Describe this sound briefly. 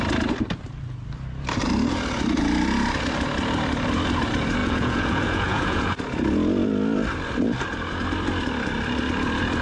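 Dirt bike engine ridden along a trail, revving up and down as the throttle is opened and closed.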